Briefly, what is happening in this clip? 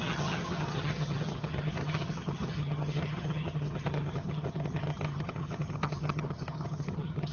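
Distant sound of Starship's Super Heavy booster climbing on its 33 Raptor engines: a steady deep rumble laced with rapid crackling.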